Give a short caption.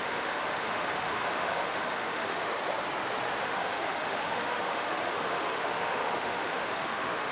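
Vehicle horns honking as warning at a blind corner.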